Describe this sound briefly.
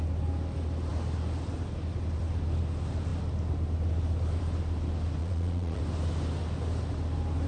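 A boat's engine drones steadily and low, with water noise from the passage and wind buffeting the microphone.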